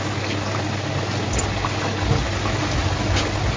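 Stuffed kachoris deep-frying in a steel kadai of hot oil: a steady sizzling and bubbling over a low hum, with a low rumble coming in about one and a half seconds in.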